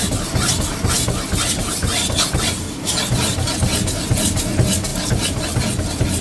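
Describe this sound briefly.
Aogami carbon-steel knife blade stroked rapidly back and forth across a soaked Kitayama 8000 finishing whetstone: an even run of short, scraping swishes, steel on wet stone.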